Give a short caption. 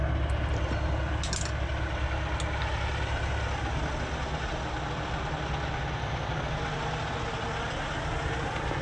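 Semi truck's diesel engine idling steadily, with a few scattered light clicks and taps close by.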